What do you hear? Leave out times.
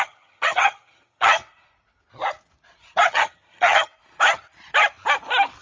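Small white spitz-type dogs barking in quick, high-pitched runs of short barks.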